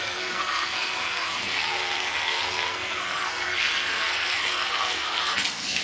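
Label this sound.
water tap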